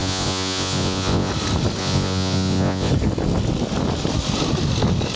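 Wind buffeting the microphone on a moving TVS Luna moped, over the running of its small two-stroke engine, steady throughout.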